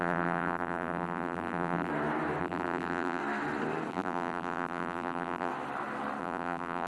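Two speedway motorcycles, 500 cc single-cylinder methanol-burning racing engines, running flat out side by side in a steady buzzing drone. The engine note weakens about halfway through.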